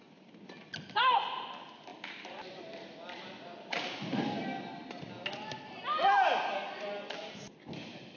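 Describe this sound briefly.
Badminton rally: sharp racket strikes on the shuttlecock, sounding in a large hall.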